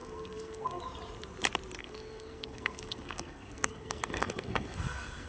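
Sharp wet slaps and clicks from freshly caught small fish and eels flapping in a cloth sack, a quick flurry of them about three and a half seconds in, over faint outdoor ambience with bird calls.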